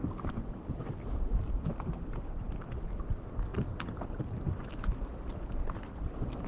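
Small waves lapping and slapping against the hull of an inflatable boat, with wind on the microphone.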